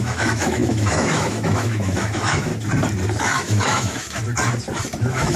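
Bouvier des Flandres dogs panting hard in a rough play fight, with a run of quick, breathy bursts.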